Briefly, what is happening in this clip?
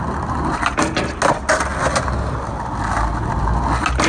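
Skateboard wheels rolling on rough asphalt, broken by repeated sharp cracks of the tail popping and the board landing.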